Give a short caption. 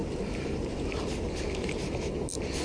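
Steady low rumble of wind buffeting an outdoor camera microphone.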